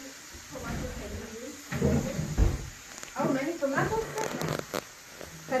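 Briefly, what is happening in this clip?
Metal cookware and utensils clinking and knocking in short, irregular clicks, as a tin can and stainless steel pans are handled on a stovetop.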